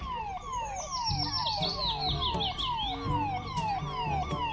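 Police vehicle sirens wailing in quick, repeating downward sweeps, with several sirens overlapping at different pitches.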